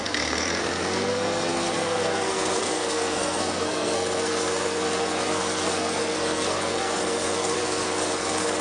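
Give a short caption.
A 1963 Lincoln SA-200 engine-driven welder running.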